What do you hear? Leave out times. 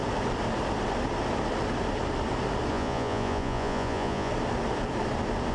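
Loud steady roar inside a military transport aircraft's cabin in flight with the rear ramp open: engine drone and wind rushing in.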